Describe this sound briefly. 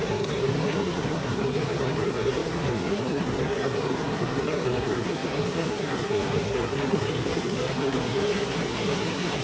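Conveyor carrying cobblestones out from under the pile as a barge is unloaded: a steady rush and rattle of stone over a constant machine hum with one mid-pitched tone.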